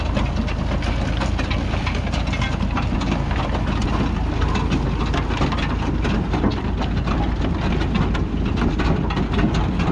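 Massey Ferguson 35 tractor running steadily under load while the Massey Ferguson 711 potato harvester it drives rattles and clatters as it lifts and sorts potatoes and soil. A constant low drone carries a dense stream of small knocks and rattles.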